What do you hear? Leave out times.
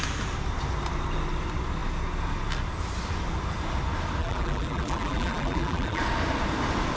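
A DAF truck's diesel engine running steadily, heard from inside the cab as the truck moves slowly through a yard.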